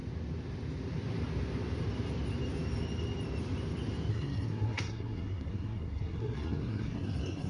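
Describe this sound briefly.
Bakery bread-oven machinery running: a steady low rumble.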